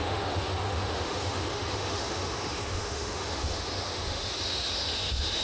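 Boeing 737-900's CFM56 turbofans running at low thrust as the jet taxis and turns onto the runway: a steady low rumble with a hiss over it. Insects chirp in a thin, steady high tone that comes in about three and a half seconds in.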